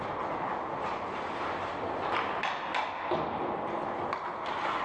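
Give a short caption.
Indoor ice rink ambience during a hockey game: a steady noisy rumble, with a scattering of short knocks and clacks from sticks, pucks and skates in play.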